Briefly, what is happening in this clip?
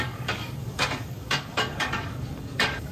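Metal spatulas clanging on a steel tawa griddle in the chopping of fish katakat.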